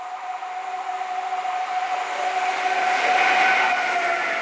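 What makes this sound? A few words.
freight train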